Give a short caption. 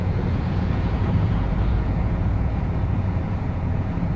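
Low steady rumble of a car heard from inside its cabin.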